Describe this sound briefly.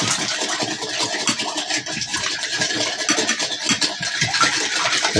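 A metal spoon stirring salt into a liquid in a ceramic bowl: a faint, continuous scraping of the spoon against the bowl's bottom.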